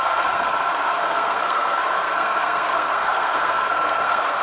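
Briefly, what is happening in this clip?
Milling machine running steadily with a high, even whine as a small end mill takes a light cleanup cut along the side of a cast eccentric strap.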